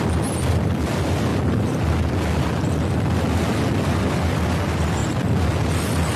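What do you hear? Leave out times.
Loud, steady wind rush buffeting the microphone of a Bajaj Pulsar NS160 motorcycle held at about 120 km/h, its top speed, with the single-cylinder engine running flat out underneath.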